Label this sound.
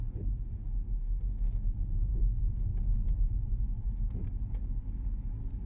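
car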